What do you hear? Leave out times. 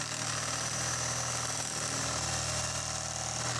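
Power drill boring through a Chevrolet truck's plastic steering column cover into the metal ignition lock housing, to reach the lock bar that keeps the ignition cylinder from turning.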